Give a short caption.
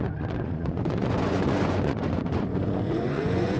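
1968 Corvette's V8 engine driven hard, revving up and falling back again and again as it accelerates and lifts, over a steady rush of wind and road noise.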